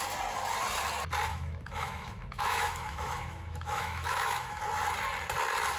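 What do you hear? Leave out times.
Toy RC car's small electric motor and plastic gearbox whirring as it drives across a marble floor.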